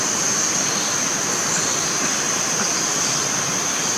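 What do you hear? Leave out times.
Steady high-pitched drone of insects in the forest.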